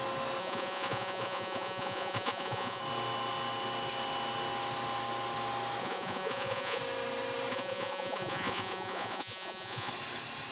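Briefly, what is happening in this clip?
Injection moulding machine running: a steady mechanical hum and whine holding several tones, with scattered sharp clicks and knocks.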